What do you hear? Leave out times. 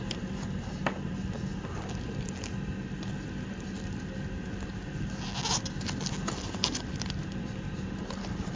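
An animal chewing and tearing at something, making crunching, tearing rustles.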